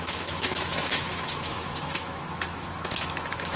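Dry spaghetti strands clicking and rattling against each other and the pot as a bundle is slid out of its packet into a pot of hot water, with a denser patch of rattling near the end. A faint steady hum runs underneath.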